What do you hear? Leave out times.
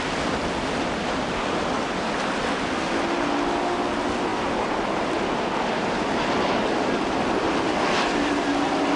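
Steady rush of boat wake, surf and wind on the microphone.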